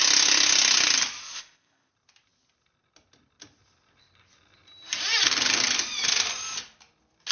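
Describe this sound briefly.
Cordless impact driver hammering in five bursts.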